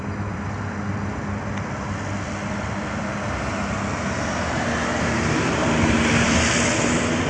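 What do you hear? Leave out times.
Outdoor engine noise: a low steady engine hum under a rushing background.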